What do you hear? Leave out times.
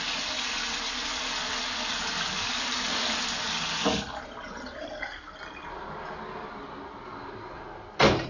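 Tap water running into a bathroom sink.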